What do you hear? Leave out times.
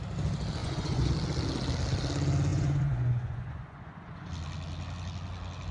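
1934 Ford coupe driving past.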